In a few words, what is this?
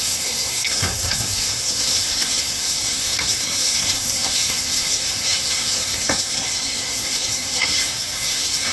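frying pan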